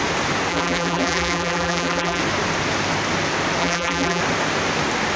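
Heavy tropical rain pouring down in a steady hiss, falling on tiled and corrugated roofs.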